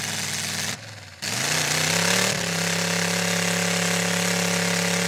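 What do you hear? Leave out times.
Mud-bog pickup truck engines running, their pitch rising and falling as they work through the mud pit.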